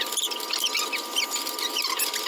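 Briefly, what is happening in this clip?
Wrapped Laffy Taffy candies and their plastic bags crinkling as handfuls are picked up and dropped into bowls: a quick, irregular run of thin, high crackles and squeaks.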